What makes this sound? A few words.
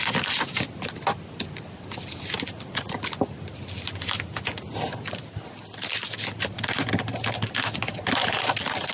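plastic sleeve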